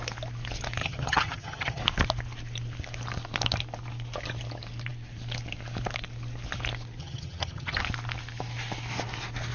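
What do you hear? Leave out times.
Water-filled cloth ice bag squeezed and kneaded close to the microphone: irregular soft crinkles, squelches and small clicks of fabric and water.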